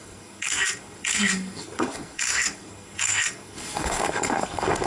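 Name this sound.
camera shutter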